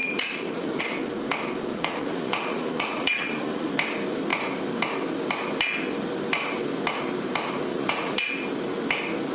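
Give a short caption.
Hand hammer striking a red-hot steel bar on an anvil in a quick, steady rhythm, each blow with a short metallic ring, as the bar's end is forged into a faceted knob. A steady low rushing noise runs underneath.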